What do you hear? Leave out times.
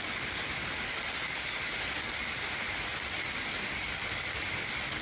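HO scale model freight cars rolling past on sectional track: the steady rolling noise of many small metal wheels on the rails.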